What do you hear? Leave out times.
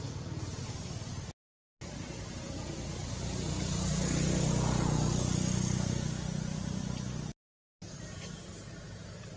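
Road traffic: a motor vehicle's engine running steadily.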